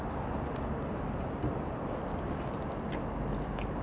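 Steady city street background noise while a man bites into and chews a cheeseburger, the chewing close to his lapel microphone.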